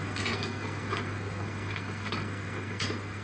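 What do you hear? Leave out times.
Scattered small clicks and ticks of metal hardware as a T-slot bolt hold-down clamp is tightened by hand.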